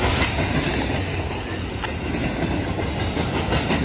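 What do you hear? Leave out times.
Freight train of double-stack intermodal well cars rolling past close by: a steady loud rumble with the wheels clacking over the rails.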